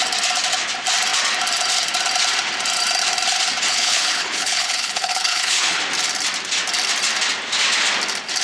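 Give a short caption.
Hand chain hoist (chain block) being hauled to lift a gearbox.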